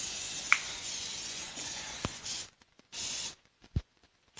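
A hiss that cuts off abruptly after a few seconds, then two shorter hisses, with a few sharp clicks in between.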